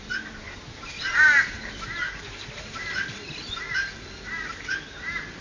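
Short, high-pitched animal calls repeating about every half second, with a louder cluster of several calls about a second in.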